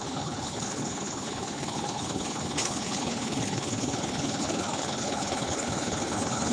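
Diesel truck engine running steadily at idle with a knocking clatter, growing slightly louder toward the end.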